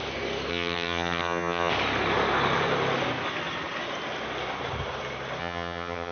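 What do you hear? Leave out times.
A motor vehicle passing close by.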